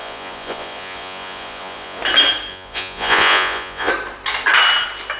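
China cups and saucers clinking: after a quiet stretch, a run of sharp clinks about two seconds in, several with a short high ring.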